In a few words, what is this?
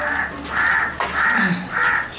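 crow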